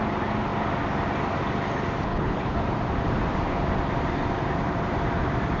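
Steady, loud outdoor vehicle and engine noise with no clear pattern, cutting off suddenly near the end.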